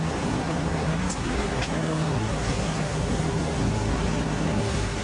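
Motorboat engine running steadily at low speed, with wind and water noise over it; the engine note drops away near the end.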